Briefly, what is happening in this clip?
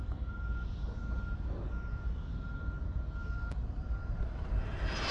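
Wind buffeting the microphone.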